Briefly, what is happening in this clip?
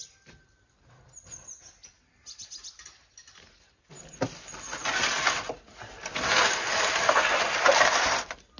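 Small birds chirping a few times.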